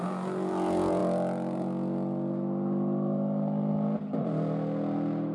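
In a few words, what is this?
rally car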